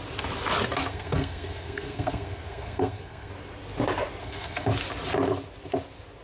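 Cardboard box and thin plastic bag being handled while an electric drill is unboxed: scattered crinkling, scraping and light knocks at irregular intervals, with a quieter spell near the end.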